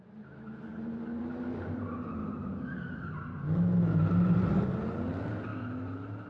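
A car engine sound with a tyre squeal, edited in for the outro: it fades in after a brief cut, gets louder about three seconds in, and fades out at the end.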